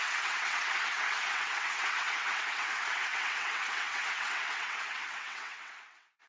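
Lecture audience applauding loudly and steadily, cut off abruptly near the end.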